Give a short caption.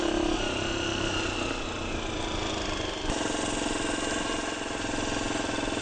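Small petrol engine of a farm bike running at low revs, its pitch rising and falling a little with the throttle as it creeps along at walking pace.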